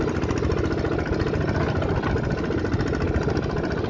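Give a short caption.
Kubota walking tractor's single-cylinder diesel engine running steadily.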